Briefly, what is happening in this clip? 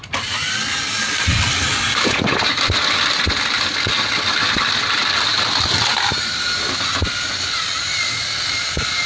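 Small electric motors and plastic gearboxes of battery-powered Plarail-style toy trains whirring steadily with a wavering whine and gear clicking.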